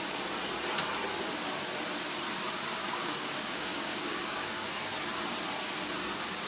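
Dyson Cinetic Big Ball Animal cylinder vacuum cleaner running steadily, its floor head being pushed over a thick shag rug.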